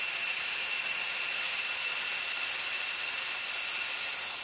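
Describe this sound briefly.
Steady industrial machine noise from plastic pellet conveying and box-filling equipment: a continuous hiss with a high-pitched whine.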